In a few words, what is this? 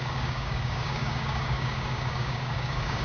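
truck engine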